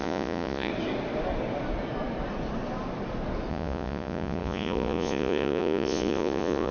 Pantheon. Rom
Standing under the central opening to the sky
Rome, Italy, May 2012